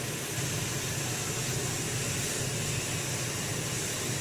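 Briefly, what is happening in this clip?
MISSILECNC M5S CNC router with an oscillating knife cutting printed board: a steady low machine hum with an even hiss over it.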